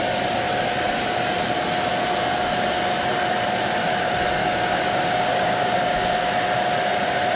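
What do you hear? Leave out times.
Handheld corded electric paint sprayer running steadily while it sprays baseboard trim: a steady whine over a loud hiss.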